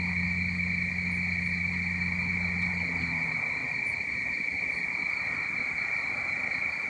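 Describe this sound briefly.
Crickets trilling in a steady night chorus.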